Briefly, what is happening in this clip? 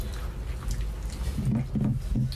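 Close-miked wet eating sounds: chewing and lip-smacking of rice and curry eaten by hand, with fingers squelching rice into the gravy.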